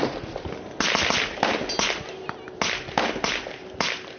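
Suppressed pistol-caliber carbine firing about eight semi-automatic shots at a steady, unhurried pace, each a sharp crack with a short tail.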